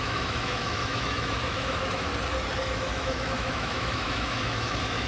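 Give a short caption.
Electric low-moisture (dry) carpet-cleaning machine running steadily as it is worked over low-pile carpet: a constant motor hum with a steady hiss over it.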